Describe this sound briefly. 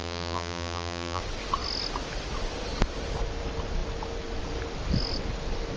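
Night chorus of insects and frogs at a waterhole, over a constant hiss and a steady hum.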